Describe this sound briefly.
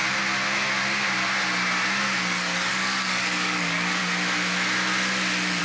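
Competition pulling tractor's engine running hard during a pull.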